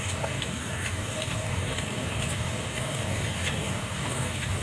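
Low steady outdoor background rumble, with a faint steady hum through the first three seconds or so and a few faint clicks.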